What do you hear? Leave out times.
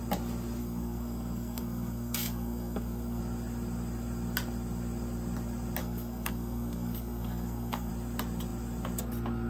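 Metal spatulas clicking and scraping on the steel cold plate of a rolled-ice-cream machine, a few sharp taps scattered through, over the steady hum of the machine's refrigeration.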